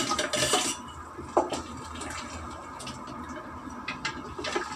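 A stainless steel bowl clattering against a clay soup pot as chunks of hairy melon are tipped into the broth, loudest in the first second. Then a sharp knock and a few light knocks of a wooden spatula stirring in the pot.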